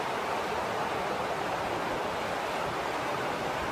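Turbulent floodwater in a flash-flooding desert creek, rushing with a steady, even roar.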